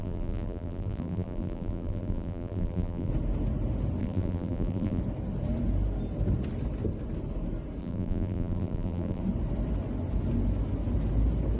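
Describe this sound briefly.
Pickup truck engine running steadily with a low rumble on a rough dirt track, with a few short knocks.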